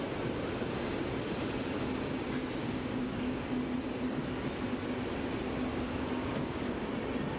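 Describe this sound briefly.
Passenger train of SBB coaches rolling past a platform: steady rumble and wheel-on-rail noise.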